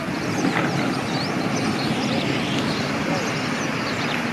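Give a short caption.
A flock of starlings chattering: many short, overlapping chirps and whistles with no pause, over a low steady background rush.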